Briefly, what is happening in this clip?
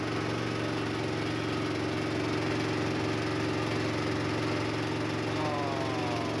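Small motorboat's engine running steadily at cruising speed, a loud, even drone.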